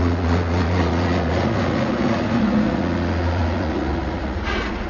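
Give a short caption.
Pro Stock pulling tractor's diesel engine running at a rough idle with its exhaust stack smoking.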